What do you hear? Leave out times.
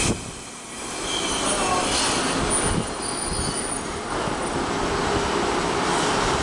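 A JR 485 series electric multiple unit pulls out of the station and gathers speed, its running gear giving a steady rumble and motor hum.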